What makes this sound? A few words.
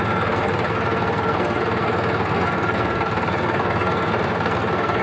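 tractor engine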